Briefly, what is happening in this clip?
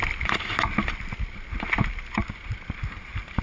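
2009 Gary Fisher HiFi Pro Carbon mountain bike riding fast down wet, muddy singletrack: a steady rush of tyres rolling over dirt and leaves, broken by clusters of rattles and knocks as the bike goes over bumps.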